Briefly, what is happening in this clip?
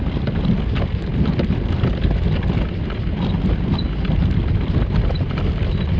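A kayak rolling on its cart wheels over a gravel path: a steady, low rumble with many small irregular knocks, and wind buffeting the microphone.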